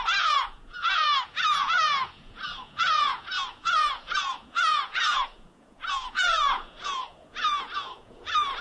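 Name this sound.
bird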